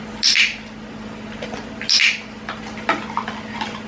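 Dog-training clicker clicked twice, under two seconds apart, each a sharp double click of press and release. The clicks mark the dog licking its muzzle. Fainter licking sounds come in between.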